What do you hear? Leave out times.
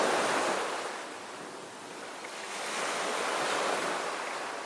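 Ocean waves washing in.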